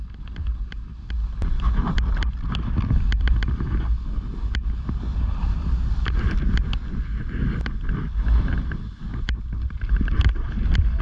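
Snowboard riding down hard-packed snow, the board scraping and chattering, with heavy wind buffeting on the microphone and many sharp clicks scattered throughout.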